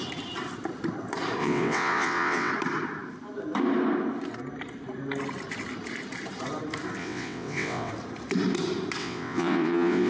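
Voices talking amid scattered knocks and taps of utensils, with liquid splashing as it is poured into a large metal cooking pot.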